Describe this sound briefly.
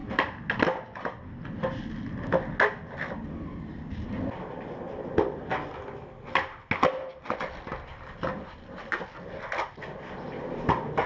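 Skateboard wheels rolling on smooth concrete, with repeated sharp tail pops and the board slapping and clattering down as flip tricks are tried over and over.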